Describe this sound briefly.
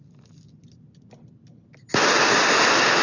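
Handheld MAP gas torch burning with a steady hiss while heating a copper cable lug for soldering.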